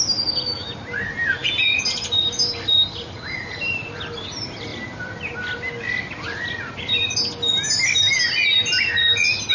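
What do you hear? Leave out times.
Small garden birds chirping and twittering.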